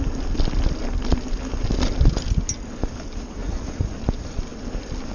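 Mountain bike riding over a dirt singletrack: a steady rumble of tyres on the trail, with frequent short rattles and knocks from the bike over bumps.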